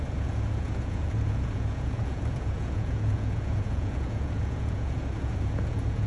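Heavy rain falling on a car, heard from inside the cabin: a steady hiss of rain with a deep, unsteady rumble underneath.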